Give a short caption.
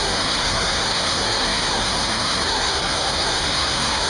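Warren Falls, a waterfall swollen by heavy rain, pouring down a basalt cliff into a rocky pool: a steady, continuous rush of falling water.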